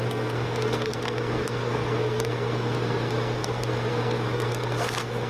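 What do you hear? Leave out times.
Chocolate enrobing machine running steadily: a constant low hum from its motor, pump and belts, with the rush of the air blower that blows excess chocolate off the coated eggs. A few brief clicks sound over it.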